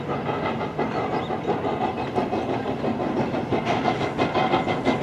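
Wooden passenger coaches rolling by on the rails, then the exhaust chuffs of a full-size Thomas the Tank Engine steam locomotive, about three a second, growing louder from about three and a half seconds in as the engine draws near.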